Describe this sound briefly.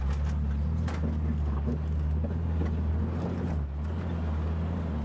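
Ford Bronco II's engine running at low revs while driving a rough off-road trail, with frequent knocks and rattles as the truck jolts over the ground.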